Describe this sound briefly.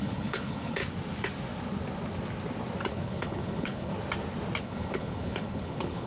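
Steady rush of river rapids.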